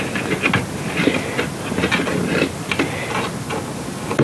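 A Shiba Inu's paws and claws tapping and scraping on wooden deck boards as it paws at a toy: scattered light clicks, with one sharper click near the end.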